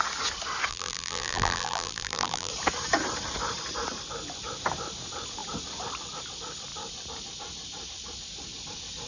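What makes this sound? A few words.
water surface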